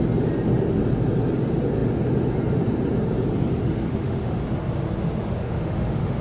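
Steady low rumble and hiss inside a moving observation-wheel gondola, with no distinct knocks or changes.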